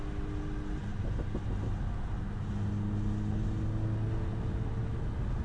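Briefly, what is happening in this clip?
Volkswagen MK7 GTI's turbocharged 2.0-litre four-cylinder with an APR Stage 2 tune and a CTS downpipe, heard from inside the cabin. It pulls up through the gears of its six-speed manual, the pitch climbing and dropping back at each shift.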